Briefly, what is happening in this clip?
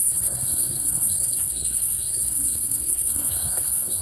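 Crickets keep up a steady, high-pitched chorus in summer grassland, with short chirps repeating above it and a few faint ticks.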